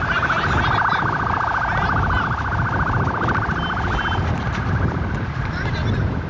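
A loud, rapidly warbling trilled tone, siren-like, that cuts off about four seconds in, over a steady low rumble.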